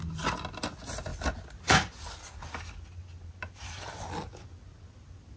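A plastic DVD case being handled, with scraping and rustling and one loud, sharp plastic snap about one and a half seconds in, then a shorter rustle.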